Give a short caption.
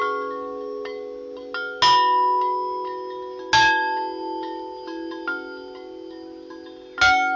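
Large homemade wind chimes of 2-inch seamless aluminum tubing, tuned to C, D#, F, G and A#, ringing. About five loud strikes and several lighter ones each ring on in long overlapping tones.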